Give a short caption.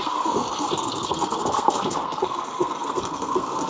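Steam wand of a KitchenAid KES6404 semi-automatic espresso machine hissing into milk in a stainless steel pitcher as it steams and froths the milk. A steady hiss runs under a rapid crackle of small pops.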